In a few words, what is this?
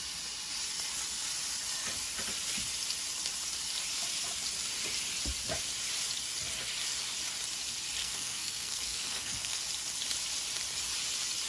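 frying meat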